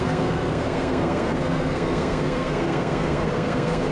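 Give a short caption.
Inside the cabin of a 2010 Gillig Low Floor bus under way: the Cummins ISL diesel engine and Allison B400R transmission give a steady drone with held tones.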